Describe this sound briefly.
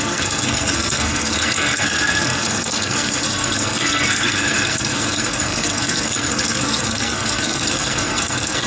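A steady, even hiss of background noise.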